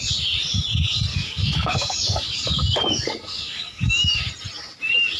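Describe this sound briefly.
Small birds chirping and twittering.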